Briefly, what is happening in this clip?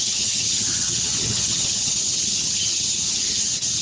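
Steady high-pitched hiss of an open microphone on a video call, over a faint low hum.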